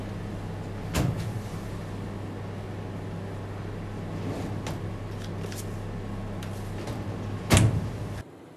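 Two sharp knocks or thumps, one about a second in and a louder one near the end, over a steady low electrical-sounding hum. The hum cuts off suddenly shortly before the end.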